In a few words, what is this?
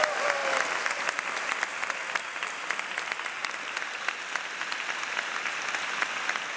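audience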